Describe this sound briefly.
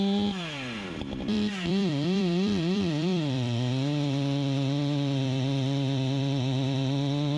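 Large two-stroke chainsaw with a long bar cutting the face notch into a 26-inch Douglas fir. The engine revs up and falls back again and again as the saw goes into and out of the cut.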